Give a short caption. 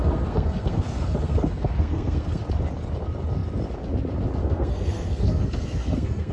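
Freight train of tank cars and a boxcar rolling slowly by, with a steady rumble of steel wheels on rail and faint clicking.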